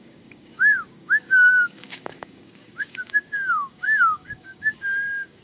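A run of clear whistled notes at about the same pitch, mostly short rise-and-fall notes with a few held ones, and a sharp click about two seconds in.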